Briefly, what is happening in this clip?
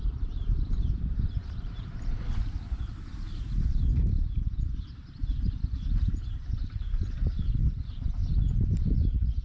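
Wind buffeting the microphone in uneven gusts, with faint chirping and a thin steady high tone underneath.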